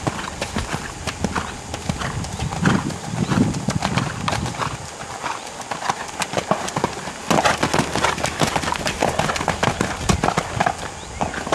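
A horse cantering on a sand arena under a rider: a steady run of hoofbeats, coming thickest and loudest from about seven to nine and a half seconds in.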